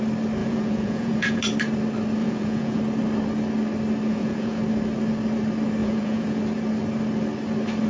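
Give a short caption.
A steady hum of a kitchen appliance.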